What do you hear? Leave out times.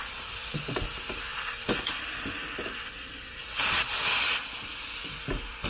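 Compressed air hissing steadily out of a QuadraLift air suspension line released at its valve block, bled off slowly to deflate the air spring.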